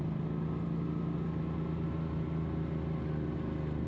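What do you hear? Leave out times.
Off-road side-by-side's engine running while riding.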